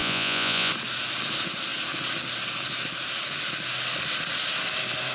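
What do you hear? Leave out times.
TOMIX N-gauge model trains, an Odakyu 50000 VSE and a 4000 series, running on TOMIX ballasted track: the small wheels and mechanisms give a steady rattling rush.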